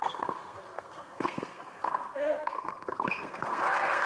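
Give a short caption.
A tennis rally on a hard court.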